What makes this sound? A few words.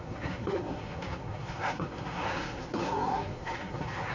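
tennis ball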